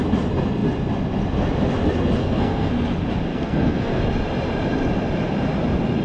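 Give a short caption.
A freight train of empty container flat wagons rolling past at speed.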